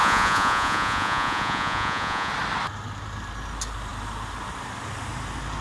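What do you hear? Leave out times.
Road traffic.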